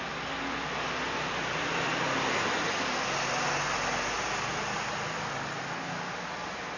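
A road vehicle driving past on a city street: its tyre and engine noise swells to a peak about halfway through, then fades away.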